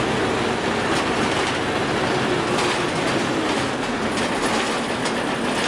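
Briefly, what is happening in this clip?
Running sound heard inside the cabin of a 1997 Isuzu KC-LV380N city bus: its Isuzu diesel engine pulling under way over steady road and body noise.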